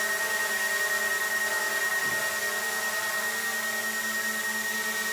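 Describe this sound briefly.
Small quadcopter drone hovering, its propellers giving a steady whine of several pitches that wavers slightly as it holds position.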